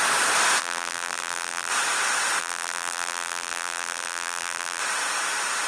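Ultrasound from a running bearing at 30 kHz, made audible through an Ultraprobe 9000 ultrasonic detector: a steady, loud rushing hiss. It drops a little in level about one and a half seconds in as the sensitivity dial is turned down to bring the sound into range.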